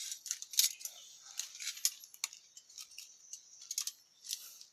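Small metal spring rat trap clinking and rattling in irregular clicks and scrapes against the rock as it is handled with a caught rat in its jaws.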